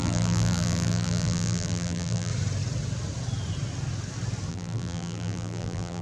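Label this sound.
vehicle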